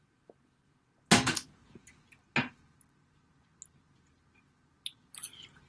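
Eating sounds at a table: two sharp, loud knocks about a second apart early on, then soft scattered clicks of a fork cutting into an omelet in a ceramic baking dish, with chewing.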